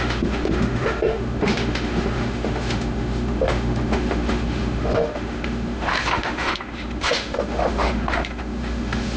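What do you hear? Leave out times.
Scattered small knocks, clicks and rustles of plastic toy figures and a cardboard box being handled on a tabletop, over a steady low hum.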